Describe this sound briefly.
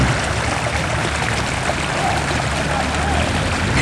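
Hot-spring water splashing steadily from an inlet jet into a thermal pool, over a low steady hum.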